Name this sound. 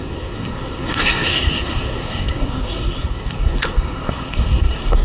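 insect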